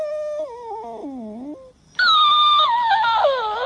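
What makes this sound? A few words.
dog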